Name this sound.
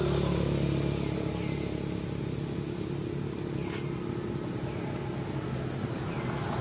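vehicle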